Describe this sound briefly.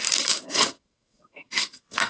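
Thick, glossy slime being squeezed, poked and stretched by hand, giving runs of quick sticky crackles and popping clicks.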